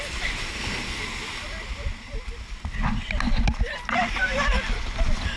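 Shallow ocean surf washing and splashing around people wading, with their voices and laughter over it. A cluster of sharp knocks and low thumps comes about three and a half seconds in, from water and handling against the camera.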